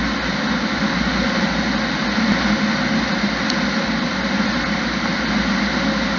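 Steady engine and road noise of a fire engine on the move, heard from inside its cab, with a low rumble and no change in pace.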